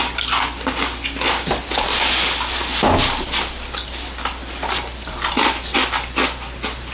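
Crunching and chewing of thin, crisp Pretz breadsticks: irregular small crackles and crunches, with one louder thump about two and a half seconds in.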